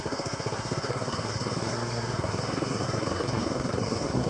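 A small motorbike engine running steadily while the bike is under way, growing slightly louder.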